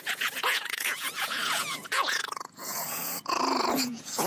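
Small long-haired dog growling in short, irregular bursts, with one longer pitched stretch near the end.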